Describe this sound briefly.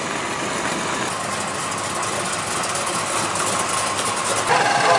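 Old cars and hot rods driving slowly past with their engines running, amid crowd voices. The sound changes abruptly a few times as one car gives way to the next.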